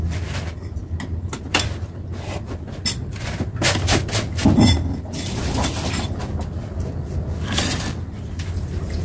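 Screwdriver clicks and light knocks on the plastic casing of a Reiwa window air conditioner as its bracket screws are taken out, with one louder knock about halfway through and a brief scrape near the end.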